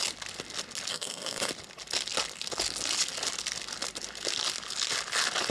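Trading cards being handled on a desk: faint rustling with scattered light clicks, the sharpest about one and a half seconds in and about four and a half seconds in.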